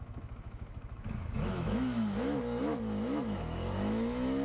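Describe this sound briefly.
Bajaj Dominar 400's single-cylinder engine accelerating hard under full throttle.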